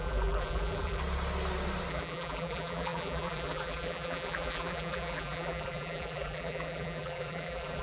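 Dodge Journey SUV's engine running as the SUV rolls slowly forward and stops, then idling steadily. The low engine note is a little stronger for the first two seconds.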